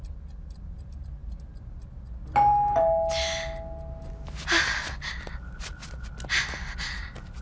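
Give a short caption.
A siren wails with a slow rise and fall in pitch.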